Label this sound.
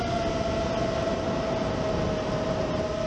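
quadcopter motors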